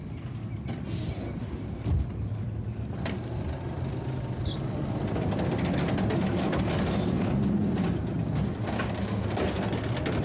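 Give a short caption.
Diesel garbage trucks.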